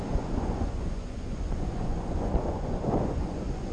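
Airflow from paraglider flight buffeting a GoPro action camera's microphone: a loud, steady low rumble.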